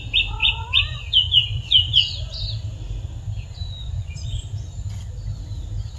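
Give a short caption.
Small birds chirping and singing.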